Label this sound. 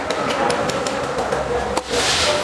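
windscreen frame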